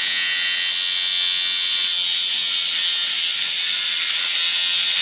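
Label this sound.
hair trimmer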